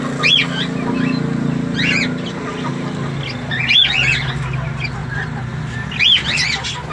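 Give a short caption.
A colony of budgerigars chattering: many short, sharp chirps and squawks from several birds, coming in quick irregular bursts.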